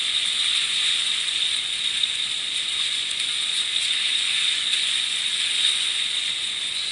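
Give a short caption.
Whitewater river rapids churning around a kayak: a steady hiss of rushing water with little bass and a few short splashes from paddle strokes.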